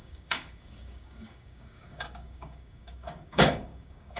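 Distributor cap on a Zastava 1100p engine being taken off and handled to turn it round: a sharp click about half a second in, a few faint ticks, and a louder plastic-and-metal clack a little after three and a half seconds in.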